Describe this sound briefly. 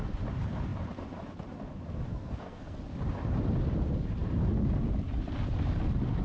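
Wind rushing over the camera microphone at riding speed, with the hiss of a snowboard sliding on groomed snow.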